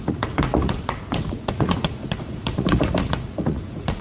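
Chalk tapping and scratching on a blackboard as words are written, a quick, irregular run of sharp little taps.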